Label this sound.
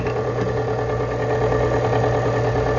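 stand mixer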